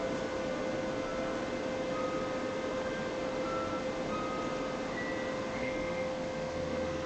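Clarinet, violin and harp trio in a very quiet passage: one soft, steady note held throughout, with brief faint higher notes dotted over it, all over a steady hiss.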